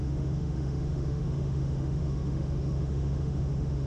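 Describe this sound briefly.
Helicopter in flight, heard from on board: a loud, steady drone of rotor and engine with a strong low hum that does not change.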